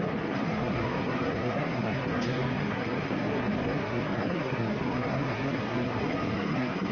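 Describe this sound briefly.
Moscow Metro train standing at a platform with its doors open: a steady, unchanging hum and hiss with faint steady whining tones.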